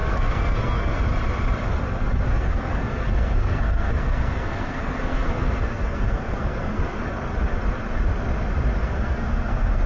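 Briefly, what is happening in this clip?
Motorcycle running on the road while riding, with heavy wind rumble on the microphone.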